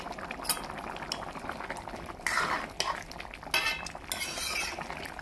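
Pork curry bubbling steadily as it simmers in a metal pan; from about halfway in, a metal ladle stirs it, scraping and clinking against the side of the pan a few times.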